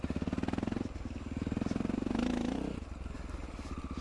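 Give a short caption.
A 1997 Honda XR650L's single-cylinder four-stroke engine running under way on a dirt trail.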